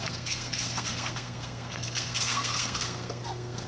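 A mother dog and her young puppies moving and sniffing about on bedding: soft scuffles and light clicks over a steady low hum.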